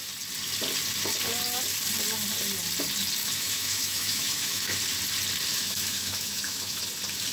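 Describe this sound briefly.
Shrimp frying in hot oil with garlic and ginger in a nonstick frying pan.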